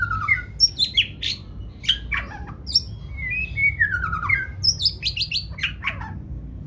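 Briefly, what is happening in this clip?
Male white-rumped shama singing: a fast run of repeated sharp notes.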